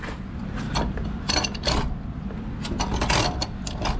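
A brass float valve being turned by hand onto threaded pipe, with irregular metallic clicking and rattling from its fittings as it turns. A steady low rumble runs underneath.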